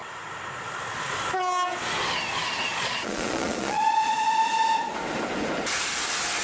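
Train horns sounding over the noise of a passing train. There is a brief blast about one and a half seconds in, a steady single-note horn lasting about a second midway, and a louder chord horn of several notes held near the end.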